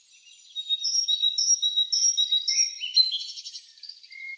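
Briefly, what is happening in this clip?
Songbirds singing in spring woodland.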